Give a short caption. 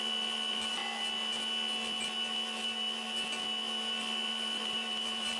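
Clansman Dynamics G30P grinding manipulator's abrasive disc grinding a metal casting, a steady machine drone.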